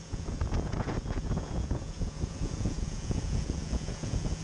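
Wind buffeting the microphone on a pontoon boat running at speed, over the steady drone of the boat's motor and the rush of water past the hull.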